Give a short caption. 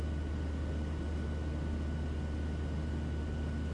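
Steady cabin noise of a Boeing 737-700 in flight: a deep, unchanging rumble from its CFM56-7B engines and the airflow, with a thin steady whine on top.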